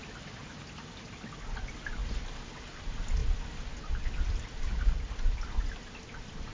Selva, Puschlav, piove piove
auch im Süden regnet es Bindfäden, Selva auf der Terrasse